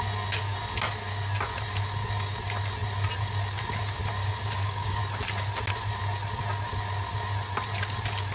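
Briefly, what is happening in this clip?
KitchenAid stand mixer's motor running steadily, kneading yeast dough in its steel bowl, with a low hum and a steady whine. Scattered light clicks and knocks.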